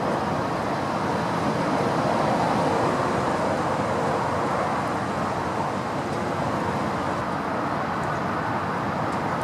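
Strong wind blowing steadily, an even rushing noise with no breaks.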